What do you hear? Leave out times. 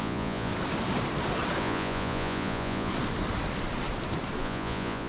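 Whitewater of a steep, high-water creek rapid rushing loudly and steadily around a kayak as it runs the drop, the water close to the microphone.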